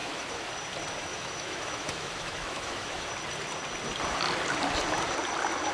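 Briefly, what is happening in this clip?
Shallow creek flowing and trickling over stones, a steady rush of water.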